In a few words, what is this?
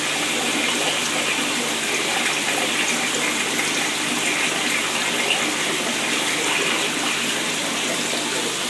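aquarium water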